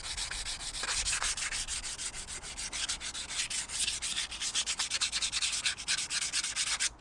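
Hand sanding a painted alloy wheel's spokes with a small piece of fine sandpaper: a scratchy hiss in quick, short back-and-forth strokes, with a brief pause near the end. This is the smoothing stage, taking out the scratches left by coarse 80-grit sanding before priming.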